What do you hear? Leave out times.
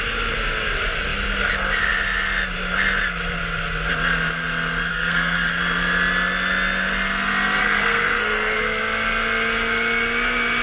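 A racing MG Midget Mk1's BMC A-series four-cylinder engine heard from on board, running hard under load with a rush of wind. Its pitch rises and falls as the car accelerates and lifts through the corners.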